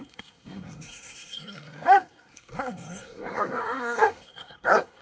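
Kangal–Malaklı cross dogs barking and whining in a run of short calls. The loudest barks come about two seconds in and near the end, with a wavering whine between them.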